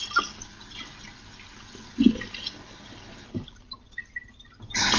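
Kitchen faucet running a thin stream of water onto peeled roasted green chiles in a stainless mesh strainer, with a few soft knocks as the chiles are handled. Near the end the water gets much louder for about a second.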